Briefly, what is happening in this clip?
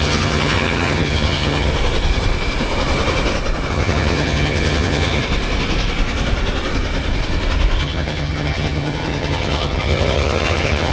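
A train running behind Beyer-Garratt steam locomotive 6029, heard from a carriage window: a steady rumble and clatter of wheels on the track.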